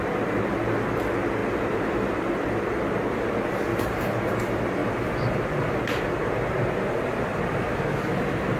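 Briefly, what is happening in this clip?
Steady room noise, a low even hiss and hum.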